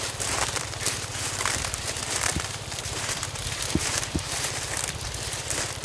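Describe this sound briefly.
Wind rumbling on the microphone in open farmland.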